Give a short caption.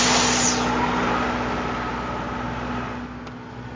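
A vehicle's engine running steadily.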